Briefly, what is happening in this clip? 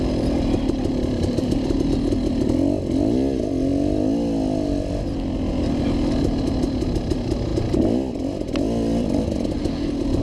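Off-road dirt bike engine being ridden hard, revving up and down continuously as the throttle is worked and gears change.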